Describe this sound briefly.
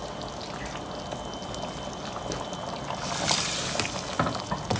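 Shrimp in a stainless steel pot of seafood boil sauce on the stove.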